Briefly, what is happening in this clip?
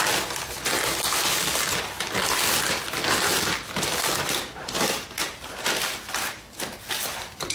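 Paper and a small tool rubbing and scraping across spray paint on a poster board.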